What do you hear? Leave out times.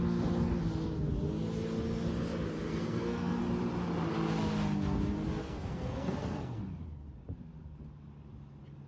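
SCAT personal hovercraft's engine and propeller fan running as it is driven across flooded grass, the pitch wandering up and down with the throttle.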